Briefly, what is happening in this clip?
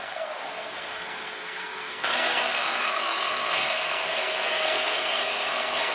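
Evolution Rage 3 sliding mitre saw running and cutting through 10 mm aluminium plate clamped in a plywood jig.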